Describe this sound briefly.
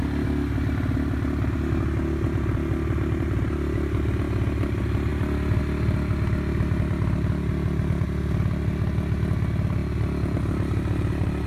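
Honda Dax's 140cc YX single-cylinder four-stroke engine running steadily through a Stage Japan exhaust.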